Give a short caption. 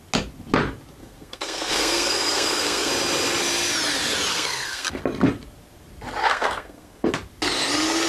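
DeWalt 20V cordless drill boring pocket holes through a Kreg pocket-hole jig, in two runs.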